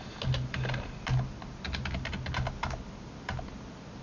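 Typing on a computer keyboard to enter a user name and password at a login prompt: two short runs of key clicks, then a single keystroke near the end.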